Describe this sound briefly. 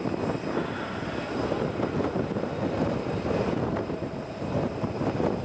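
Jet aircraft engines running: a steady rushing noise that swells and dips, with a faint high whine on top.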